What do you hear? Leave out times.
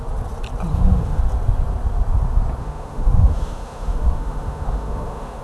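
Honey bees buzzing in a steady, continuous hum.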